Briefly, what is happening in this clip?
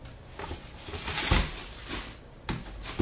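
Tissue paper rustling and a cardboard shoebox being handled as a shoe is packed away, with a few light knocks.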